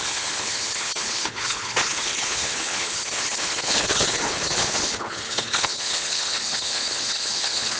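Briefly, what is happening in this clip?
Hand-held plasma cutter hissing steadily as it cuts through a steel mixing bowl.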